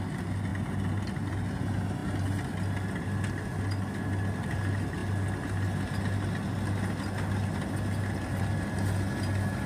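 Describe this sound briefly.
Kubota combine harvester's diesel engine running steadily as the machine cuts flattened rice, growing gradually louder as it approaches.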